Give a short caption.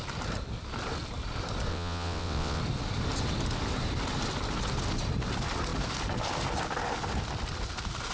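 Mountain bike rolling down a dirt trail, with wind buffeting the microphone.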